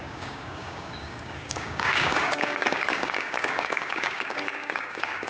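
A brief hush, then audience applause breaks out about one and a half seconds in, with sharp individual claps close by standing out from the rest.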